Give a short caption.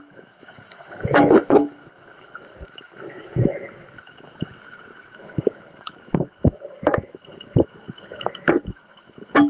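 Underwater sound picked up by a camera in a waterproof housing: irregular sharp clicks and knocks, some in quick clusters, over faint gurgling water and a faint steady high hum.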